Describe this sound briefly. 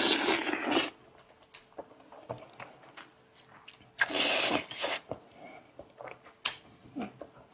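Close-miked eating of a spiced sheep's head.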